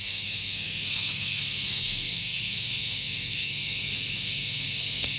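Steady high-pitched outdoor background hiss with a faint low hum, unchanging throughout.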